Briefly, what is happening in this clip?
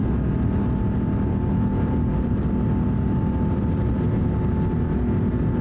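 Airbus A350-900's Rolls-Royce Trent XWB jet engines spooling up to takeoff thrust, heard from inside the cabin.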